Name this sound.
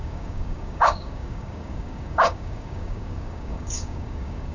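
animal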